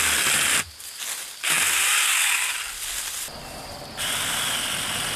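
Saker 4-inch mini cordless electric chainsaw running in short bursts as it cuts through poplar saplings: two bursts of about a second each, then a longer, steadier run that carries on past the end.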